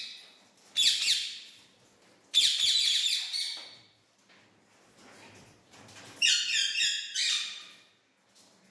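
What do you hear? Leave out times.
Indian ringneck parakeets squawking loudly in four harsh bouts.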